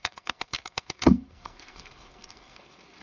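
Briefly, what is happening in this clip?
Wood campfire crackling with scattered sharp pops.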